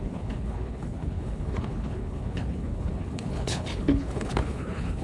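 Steady low background rumble of a room, with a few faint ticks and rustles of handling and one short, louder sound about four seconds in.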